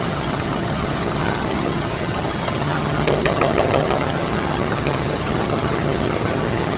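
Pot of basmati rice boiling hard on a high flame as its last water cooks off, a steady crackling hiss of bubbles bursting through the grains. A slotted spoon scrapes through the rice a few times about three seconds in.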